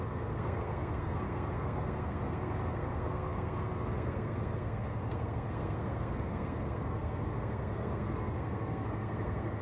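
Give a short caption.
Steady drone of a truck's engine and tyre noise, heard from inside the cab while cruising at highway speed.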